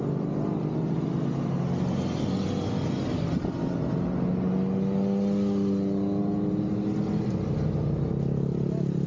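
A steady stream of motorcycles riding past, several engines running at once, their notes rising and falling as bikes go by.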